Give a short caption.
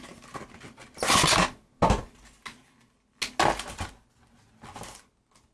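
Weiss Schwarz trading cards and their packaging being handled: about six short rustles and crinkles.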